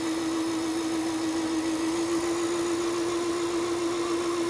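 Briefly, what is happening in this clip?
Singer Stylist 7258 computerized sewing machine's motor driving the bobbin winder, spinning a 15J bobbin full of thread at a steady speed with an even whine.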